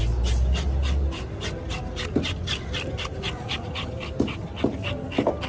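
An animal panting fast and evenly, about four pants a second, with a few short squeaks in the second half.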